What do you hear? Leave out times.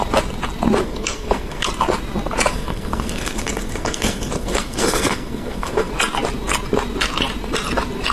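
Close-miked chewing of braised meat pulled from a big pork bone.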